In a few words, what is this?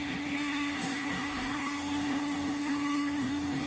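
table saw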